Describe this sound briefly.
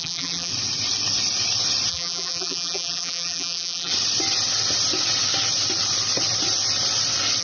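Diced pork and ginger sizzling in hot oil in a pot.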